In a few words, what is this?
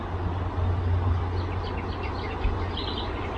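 wind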